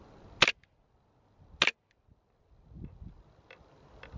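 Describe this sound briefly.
Green-gas airsoft Glock replica firing three sharp shots.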